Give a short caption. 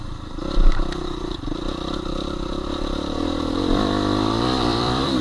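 A 2016 Suzuki RM-Z250 four-stroke single-cylinder motocross bike being ridden on a dirt track, its engine revving up and easing off with the throttle.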